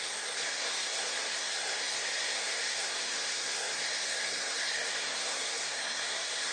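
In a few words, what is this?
hair dryer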